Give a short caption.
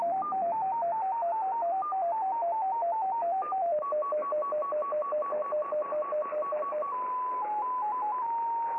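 XPA Russian MFSK number station on shortwave, heard through a TS-570 receiver in upper sideband over steady band hiss.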